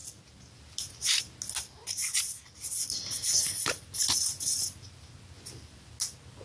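Pokémon trading cards being slid and flipped through by hand: a run of soft, quick card flicks and rustles, with one last flick near the end.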